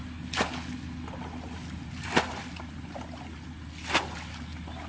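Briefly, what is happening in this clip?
Muddy water splashing and sloshing as people wade through a shallow pool.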